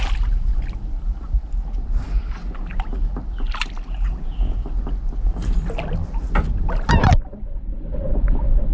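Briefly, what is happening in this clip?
Water sloshing against a plastic kayak's hull, with scattered short knocks and splashes as a smallmouth bass is reeled in and handled in the kayak.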